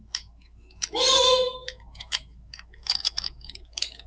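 Light clicks and taps of plastic on plastic as a small circuit board is pushed and worked into a 3D-printed plastic enclosure by hand. There is one click early and a quick run of clicks in the second half, with no single firm snap.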